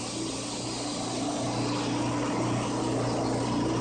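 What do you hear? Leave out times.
Homemade 6x48 belt sander running steadily under its electric motor, with the hiss of wood being sanded on the moving belt coming and going.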